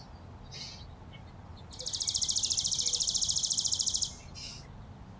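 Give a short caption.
Chickadees and other small birds giving short, high chirps and calls throughout.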